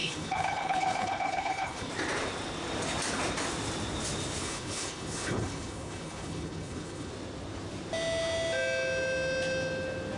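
Door-closing warning tone inside an SMRT R151 metro car, steady for about a second and a half, followed by the doors sliding shut and the train's running rumble. Near the end a falling two-note chime sounds, which comes before the next-station announcement.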